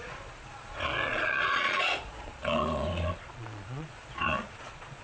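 Pigs at a farrowing: newborn piglets squealing and the sow grunting, in several short bursts, the loudest about one to two seconds in.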